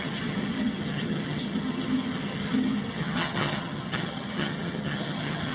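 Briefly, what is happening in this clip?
A moving freight train heard from the open end platform of a covered hopper car: steel wheels clattering over the rails and the cars rattling.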